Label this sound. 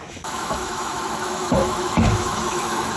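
cooking pot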